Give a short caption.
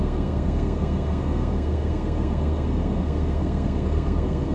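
A van's engine running with a steady low hum, heard from inside the cab.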